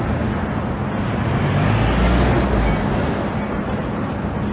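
Steady city street traffic noise, with a car engine running close by and swelling for about a second in the middle.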